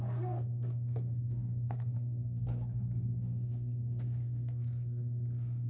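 A loud, steady low hum, joined by scattered light clicks and rustles.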